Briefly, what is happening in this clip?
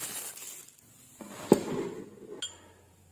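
Crinkling of plastic wrapping as wrapped items are handled.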